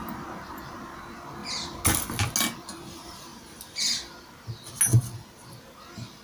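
A faint trickle of herbal oil draining through a cloth-lined sieve into a steel pot fades out, then a few sharp clicks and knocks of the sieve and pot being handled about two seconds in. A single sharp clink, the loudest sound, comes about five seconds in as a glass jar is picked up.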